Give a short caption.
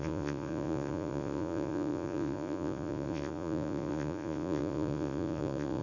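Steady humming drone with road rumble, picked up by a camera riding along on a bicycle.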